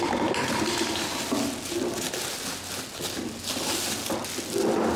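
Clear plastic bag rustling and crinkling in irregular bursts as a boxed steam cleaner body is lifted out and unwrapped, with some knocks of the cardboard box.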